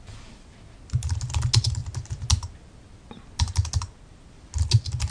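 Typing on a computer keyboard: quick runs of key clicks in three bursts with short pauses between.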